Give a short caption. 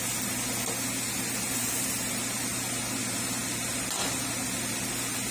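A steady mechanical hum throughout, with a few short clicks and scrapes of a metal spatula against the frying pan as the tortilla is folded and moved.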